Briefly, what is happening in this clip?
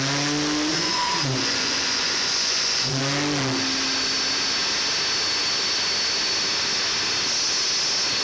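Infiniti G35's 3.5-litre V6 being revved during tuning.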